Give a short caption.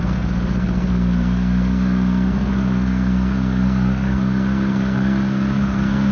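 Yamaha 30 hp outboard motor running steadily at cruising speed.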